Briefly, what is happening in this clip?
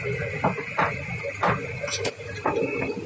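About six light, sharp clicks and knocks at irregular intervals.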